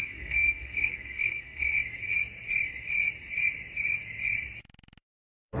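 Crickets chirping in an even pulse of a little over two chirps a second, cutting off about five seconds in.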